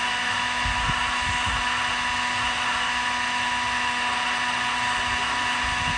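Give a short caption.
HOYOMA HTHG-2000C 2000 W heat gun running and blowing hot air: a steady fan whir with a motor whine.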